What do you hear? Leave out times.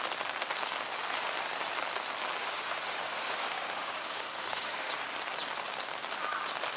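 Downpour of heavy rain, a steady, even hiss of falling drops.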